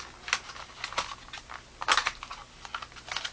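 Clear plastic blister packaging clicking and crackling in irregular taps as headlamp parts are pried out of it, with a longer, louder crackle about one and a half seconds in.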